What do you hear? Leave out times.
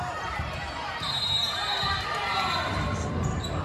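Basketball dribbled on a hardwood gym floor during play.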